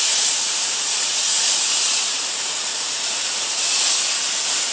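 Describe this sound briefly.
Spray from a 3000 psi pressure washer's jet hissing steadily against plastic lawn chairs, growing slightly louder and softer as the spray moves over the plastic.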